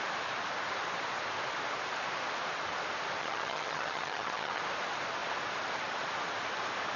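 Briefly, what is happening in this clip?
Steady rush of a rocky mountain stream, water running over stones in an even, unbroken wash.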